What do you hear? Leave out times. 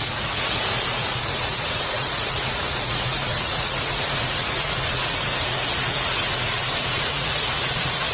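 Steady rushing of falling water from a waterfall, with a steady high hiss above it.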